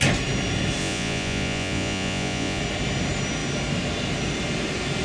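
A switch clicks about half a second in, and an electric motor starts and runs steadily with a faint whine, driving a power-operated fitting on the Azimut 55S yacht.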